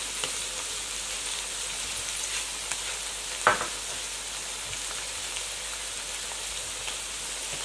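Diced chicken and carrots sizzling gently in a metal pan on a gas stove: a faint, steady hiss. A single short knock comes about three and a half seconds in.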